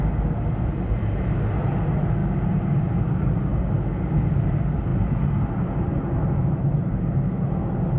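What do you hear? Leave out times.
Twin jet engines of a SATA Airbus A310 at takeoff power.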